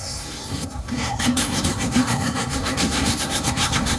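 A hand file rasping back and forth on a rusty steel bar clamped in a vise, in quick, regular strokes, several a second, starting about a second in. Before that, about a second of steady grinding noise from a flap-disc grinder on the vise.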